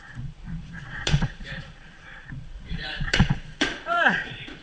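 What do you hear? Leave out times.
Sledgehammer blows on a Keiser forcible-entry machine.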